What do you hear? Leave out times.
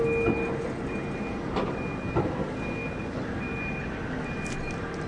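Steel wheels of a Kawasaki R211 subway car rolling slowly over street-embedded rail.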